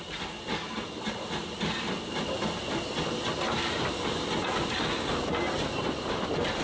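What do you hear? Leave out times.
Steam tank locomotive No. 24 Calbourne, an LSWR O2 class 0-4-4T, rolling slowly past on the approach to a station. Its wheels and running gear clank and click irregularly over the rail joints, and the sound grows louder as the engine draws near.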